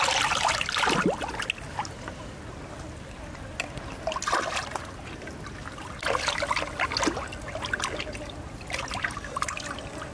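Water splashing as a large gutted fish is rinsed and scrubbed by hand in a shallow stream, in several bursts: the loudest right at the start, then again around four and a half, seven and nine seconds in. Between them the stream trickles steadily.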